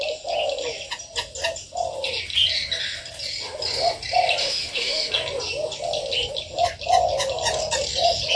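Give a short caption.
A flock of captive doves cooing over and over, the coos overlapping.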